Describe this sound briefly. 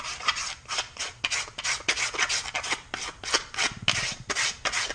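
A hand file scraping back and forth across a plastic deer ear liner, shaping it.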